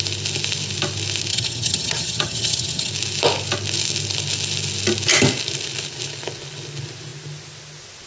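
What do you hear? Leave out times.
Surface crackle and hiss of a 7-inch vinyl single on a portable record player, the stylus riding the run-out groove.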